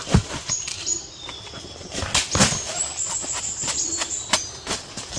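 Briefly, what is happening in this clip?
Husk sheaths being peeled and torn off a freshly cut bamboo shoot, with dry tearing and crackling and several sharp knife taps and knocks.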